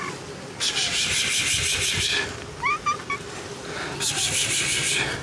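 A cat gives a short rising meow about three seconds in. Before and after it come two loud bursts of fast, rhythmic scratchy rubbing noise, about seven strokes a second.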